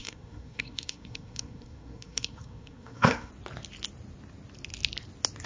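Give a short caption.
Butter slime squeezed and pressed by hand, giving scattered small crackles, clicks and sticky pops.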